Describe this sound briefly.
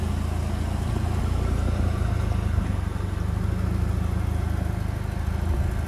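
Mercedes-AMG CLA 35's turbocharged 2.0-litre four-cylinder engine running at idle and low revs while the car creeps along slowly, still on its factory exhaust with the particulate filter fitted.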